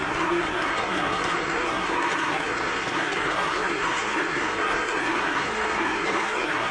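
Steady hum and fan-like hiss from a running kitchen appliance, with one sharp click near the end.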